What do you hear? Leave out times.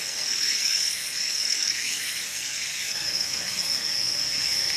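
Insects singing.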